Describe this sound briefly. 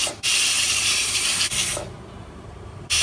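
Steam hissing steadily out of a pressure baker as it cooks on high heat on an induction cooktop. The hiss comes in several stretches that start and stop abruptly, with short quieter gaps between them.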